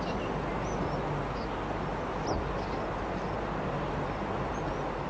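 Outdoor natural ambience: a steady, even hiss with faint, short, high bird chirps scattered through it.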